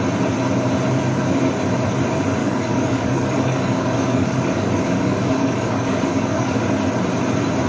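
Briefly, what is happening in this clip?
Metal lathe running steadily with a piston spinning in its chuck: an even mechanical hum with several steady tones from the motor and gearing.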